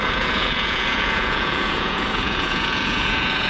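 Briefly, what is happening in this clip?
US Coast Guard MH-65 Dolphin helicopter hovering: a steady rotor and turbine roar with a whine of several steady tones over it.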